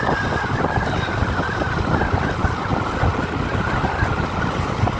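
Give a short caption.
Wind buffeting the microphone over the steady running noise of a moving vehicle, with a few faint clicks.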